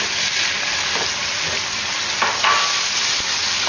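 Chopped tomatoes, onions and green chillies sizzling in hot oil in a frying pan. A silicone spatula stirs and scrapes them in a few strokes, the most distinct about two and a half seconds in.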